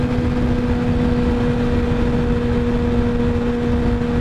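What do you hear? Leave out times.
Kawasaki ZX-10R inline-four with a Graves titanium full race exhaust cruising at steady freeway speed.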